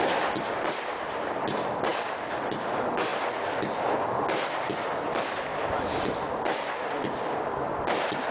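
Aerial fireworks firing in quick succession: sharp reports roughly every half second to a second over a continuous crackling hiss.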